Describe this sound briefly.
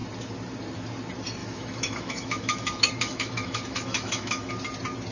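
Chopsticks beating eggs in a stainless steel bowl.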